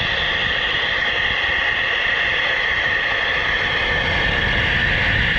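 Sodick wire EDM making its rough cut with zinc-coated Z Plus wire, heard in the water-filled work tank: a steady, even hiss from the spark erosion.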